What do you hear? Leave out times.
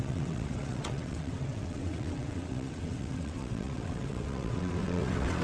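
Steady low rumble of street traffic.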